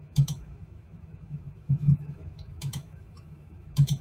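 Computer mouse button clicking: four faint, sharp clicks spread a second or two apart, each a quick double tick of the button pressing and releasing.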